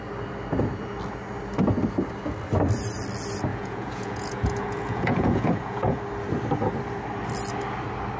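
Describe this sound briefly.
Irregular knocks and clicks of a spinning rod and reel as a hooked fish is reeled in, over a steady mechanical hum. A few short hissy bursts come and go.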